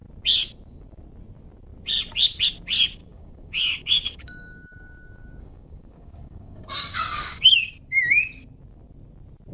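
A caged Horsfield's babbler calling in bursts. First a single sharp note, then a quick run of four and a pair. About seven seconds in comes a harsh churring burst, then a sharp note and a short wavering whistle.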